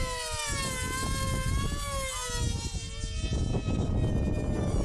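F3D pylon racing model planes' two-stroke glow engines screaming at full throttle. Several are heard at once, and their pitch slides slowly up and down as they pass the field.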